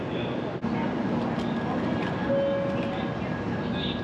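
Shinkansen train pulling into a station platform: a steady rumble with short held tones, over voices on the platform. There is a brief drop about a second in.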